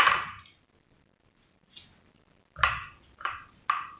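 A knife cutting through a tomato: one loud cut at the start, then three quick cuts about half a second apart near the end.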